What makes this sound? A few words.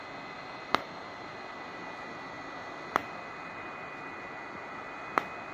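IPL epilator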